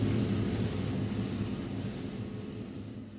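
Steady mechanical hum and whir of room background noise, fading out gradually to silence by the end.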